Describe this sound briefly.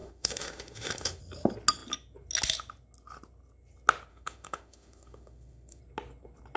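A person biting and chewing something hard and crunchy: sharp, irregular crunches in clusters, with short pauses between bites.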